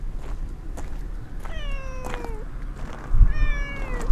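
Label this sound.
cat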